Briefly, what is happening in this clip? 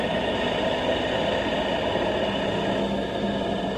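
Steady engine hum heard underwater, muffled, with one low tone slowly rising in pitch over the span.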